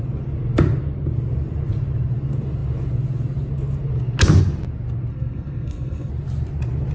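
Two sharp knocks, about three and a half seconds apart with the second louder, as a plastic kids' scooter is handled and set on a tabletop, over a steady low hum.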